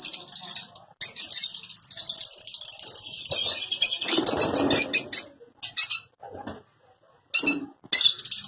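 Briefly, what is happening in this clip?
Caged lovebirds (Fischer's and rosy-faced) chattering in shrill, high-pitched bursts, with a few flutters of wings among them.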